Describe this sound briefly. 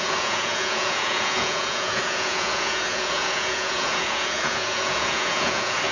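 Electric hand mixer running, its beaters churning thick cake batter.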